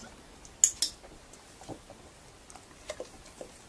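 Two sharp clicks close together about a second in, then a few softer clicks and light knocks, as a dog takes and chews a treat while standing on a wobble board.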